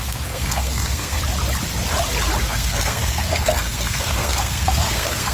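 Seawater flowing in through an open sluice gate into an earthen crab pond: a steady churning, bubbling flow.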